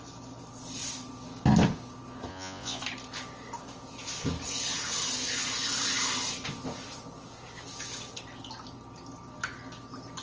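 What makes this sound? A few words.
running water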